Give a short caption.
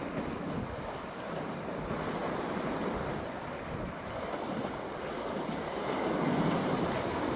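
Whitewater rapids of a grade 3/4 river rushing and churning close around a kayak running them, the noise swelling and easing as the boat passes through waves.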